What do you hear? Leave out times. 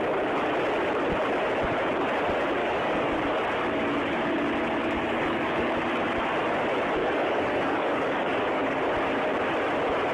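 Single-cylinder four-stroke engine of a Honda TRX450R quad running at fairly steady revs through a long wheelie, almost buried under a loud, steady rushing noise.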